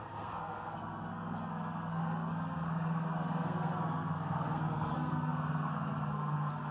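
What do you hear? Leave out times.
An engine running at a steady pitch.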